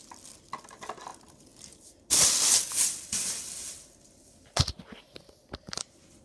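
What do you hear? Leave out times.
Plastic mailer bag crinkling and rustling as it is handled and pulled open, in three long stretches.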